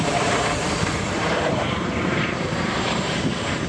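Airbus Helicopters EC145 T2, with its two Arriel 2E turboshaft engines, banking in flight overhead: a steady rotor and turbine noise with a fast chopping beat from the main rotor.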